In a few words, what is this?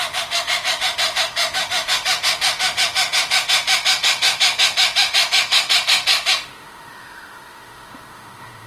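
cuckoo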